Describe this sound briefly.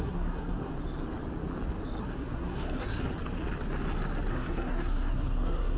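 Steady low rumble of city traffic mixed with wind buffeting on the microphone.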